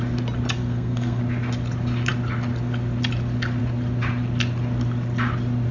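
Metal fork and knife clinking and scraping on a ceramic plate while cutting grilled ham and pineapple: light, scattered clicks roughly once a second over a steady low hum.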